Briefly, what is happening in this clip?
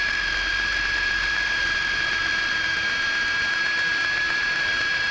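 MJX F645 radio-controlled helicopter's electric drive and rotor running with a loud, high-pitched whine.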